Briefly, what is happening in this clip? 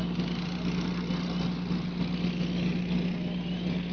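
Fire truck engine running steadily at a constant pitch, powering the pump that feeds the hose lines, with voices calling out now and then.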